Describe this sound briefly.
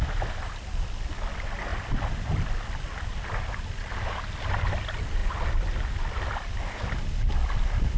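Wind rumbling on the camera microphone, swelling and fading, with faint irregular scuffs on top.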